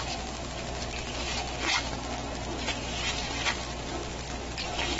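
Pokémon trading cards being flipped through by hand: faint, soft swishes of card sliding across card, one every second or so, the clearest just under two seconds in.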